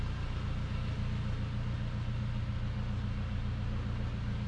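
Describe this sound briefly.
Idling engine of a Toyota Land Cruiser Prado 150: its 2.7-litre four-cylinder petrol engine giving a steady low rumble.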